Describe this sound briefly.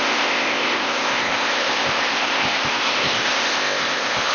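Briggs & Stratton S1800 electric pressure washer spraying water onto a utility vehicle's dump bed.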